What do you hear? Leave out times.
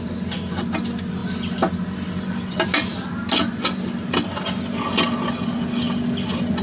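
Scattered light metallic clicks and knocks as the aluminium halves and bolts of a motorcycle crankcase are handled and fitted together, over a steady low hum.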